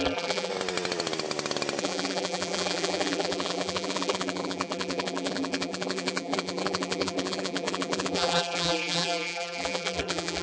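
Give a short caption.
Husqvarna 281 80cc two-stroke chainsaw running warm at idle, revved in short bursts.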